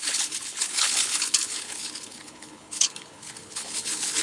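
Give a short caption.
Plastic bag of green beans crinkling and rustling as it is handled and shaken out into an Instant Pot.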